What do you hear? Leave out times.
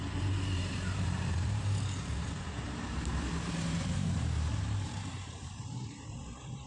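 A motor vehicle passing by.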